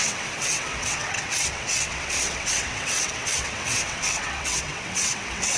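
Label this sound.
spray can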